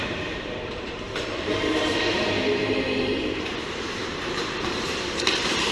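Ice-hockey rink during play: a steady hiss and rumble of skates scraping on the ice, echoing in the hall, with a single sharp knock of a stick or puck about five and a half seconds in.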